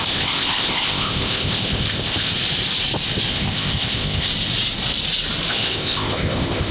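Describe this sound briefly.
Intermodal container wagons of a freight train rolling past at speed: a steady rumble of wheels on rail, with a few sharp clicks from the wheels over rail joints.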